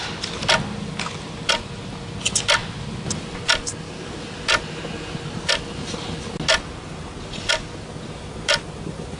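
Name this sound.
clock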